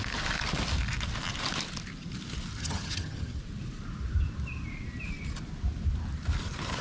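Rustling and crinkling handling noises with sharp clicks and snaps, in bouts. A bird calls with short falling chirps about four and a half seconds in.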